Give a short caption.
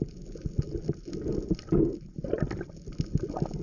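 Underwater water noise.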